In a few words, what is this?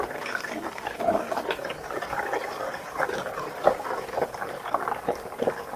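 pouring water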